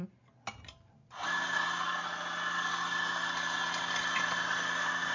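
A click as the timer button is pressed, then about a second and a half in the Quamar M80's 450-watt motor and 63 mm flat burrs start up. It runs steadily with a low hum and a high whine, grinding out the beans left in the grinder after the hopper's trap door is closed.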